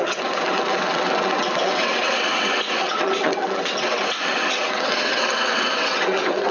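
Bench drill press running steadily as its bit drills into a wooden knife-handle scale. A few sharp hammer taps on wood and a steel block come right at the start.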